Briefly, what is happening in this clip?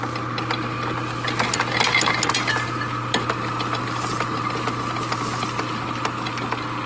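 Antique Deering reaper's rake reel and gearing being turned by a small electric motor: a steady motor hum under irregular clanks and clicks of the mechanism.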